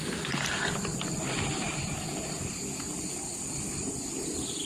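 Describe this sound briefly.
Steady high-pitched drone of insects.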